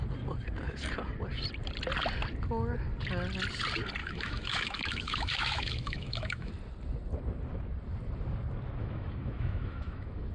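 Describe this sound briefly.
A large whelk shell being swished through shallow seawater to rinse the sand out.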